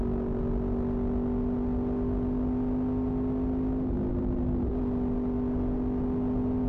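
Motorcycle engine running through an SC Project aftermarket exhaust, holding steady revs while riding, with a brief drop and recovery in engine speed about three and a half seconds in.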